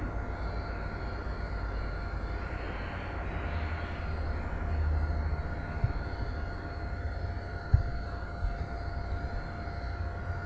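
Steady low rumble and hiss of background noise with faint steady whining tones, broken by a few soft knocks about two-thirds of the way through.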